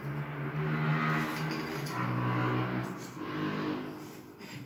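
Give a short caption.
Rubbing and scraping of a paper block and metal spring clips being handled on a cutting mat.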